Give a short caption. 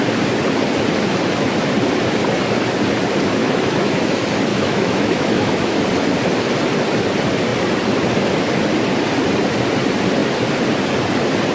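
Stream water rushing over rocks in a small cascade: a steady, loud rush of water.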